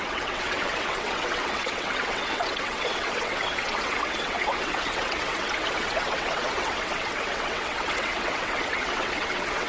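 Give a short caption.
Shallow rocky woodland stream flowing steadily over stones, with a few short high chirps.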